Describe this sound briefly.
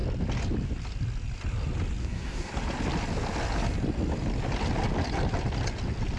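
Wind rushing over the microphone of a downhill mountain bike (Scott Gambler) descending a dirt and rock trail at speed, with the tyres rumbling on the ground and the bike rattling. Frequent sharp knocks as the bike hits rocks and bumps.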